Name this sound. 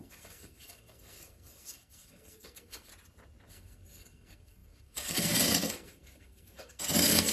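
sewing machine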